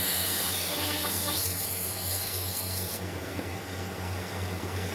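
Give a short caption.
An abrasive cut-off wheel on a belt-driven electric saw grinding through a rusty iron engine cylinder head with a harsh, high hiss over the motor's steady hum.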